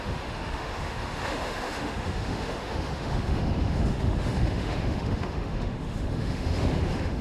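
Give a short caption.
Rushing water of shallow river riffles around an open canoe, under heavy wind buffeting on the microphone.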